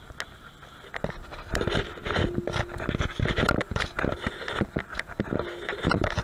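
Footsteps on a brick pavement at an even walking pace, about two a second, starting a little over half a second in, with clothing and gear rustling and knocking in between.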